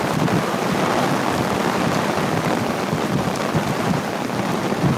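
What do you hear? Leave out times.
Heavy hurricane rain pouring onto the street and pavement, a dense, hissing downpour that swells and eases in waves.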